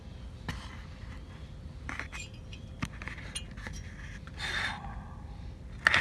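Scattered light clicks, clinks and scrapes of a Honda Gyro X scooter cylinder being handled and lifted. The loudest scrape comes about six seconds in.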